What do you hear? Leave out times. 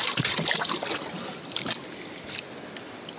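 Water splashing and dripping around a small boat, with irregular knocks and rattles on the hull.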